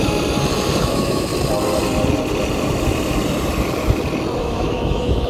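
A motor running steadily, with an even hum and no clear knocks or changes.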